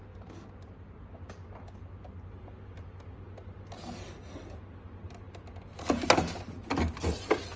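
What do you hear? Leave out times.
Plastic TP-Link router casing being handled and tilted by hand: scattered knocks, clicks and rubbing in three clusters.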